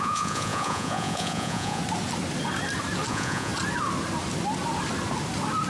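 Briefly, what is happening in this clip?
Birds calling in the distance: many short, wavering calls overlapping throughout, with a few sharp clicks or snaps here and there over a low outdoor background rumble.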